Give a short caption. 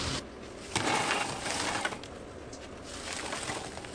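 Steady roar of a commercial kitchen burner under a wok of frying oil.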